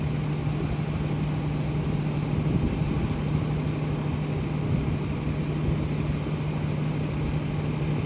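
Fire engine's engine running steadily, probably driving its water pump, with a constant steady hum.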